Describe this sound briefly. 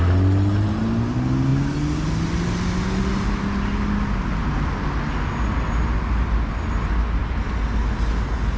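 Road traffic running along a city street.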